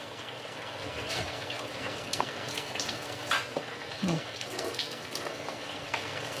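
Chicken and onion sizzling steadily as they fry in a pan, with a few small clicks and taps scattered through it.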